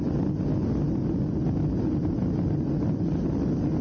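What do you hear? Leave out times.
Steady, loud cabin noise of a Boeing 757 climbing after takeoff: its twin jet engines and the airflow past the fuselage, heard from inside by a window seat as an even, low-pitched noise that does not change.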